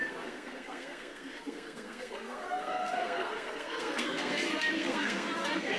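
Indistinct chatter of a group of people talking at once, growing somewhat louder in the second half.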